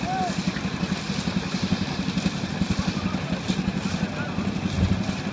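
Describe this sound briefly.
Small engine of a concrete mixer running steadily while a roof slab is poured.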